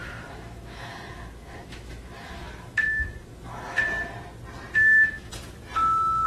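Interval workout timer counting down the last seconds of an interval: three short high beeps about a second apart, then one longer, lower beep marking the end of the interval.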